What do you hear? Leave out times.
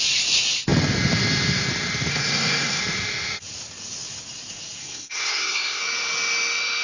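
Electric rotary polisher running with a foam pad, buffing polishing compound on a painted motorcycle panel: a steady motor whine with pad rubbing that changes abruptly several times.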